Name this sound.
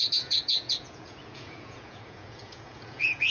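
songbird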